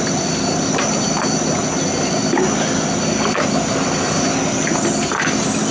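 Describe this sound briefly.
Rainforest insects calling in a steady high-pitched drone of two constant tones, with faint irregular clicks scattered through it.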